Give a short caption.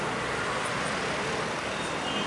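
City street traffic: vehicle engines running and cars passing close by, with a faint rising engine tone early on.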